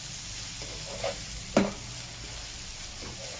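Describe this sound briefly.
Spatula stirring brinjal pieces, tomato and ground spices in a frying pan over a steady sizzle of frying.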